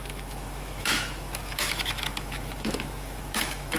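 Plastic clicks and snaps from an Asus Eee PC Seashell netbook keyboard as it is pried up out of its retaining clips with a small tool. There is a sharp snap about a second in, then scattered smaller clicks and rattles of the keys and plastic.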